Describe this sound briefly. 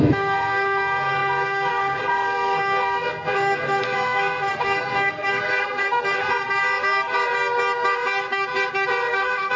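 Car horns from a slow procession of cars, several horns sounding at once in long held blasts, in a street celebration of an election win.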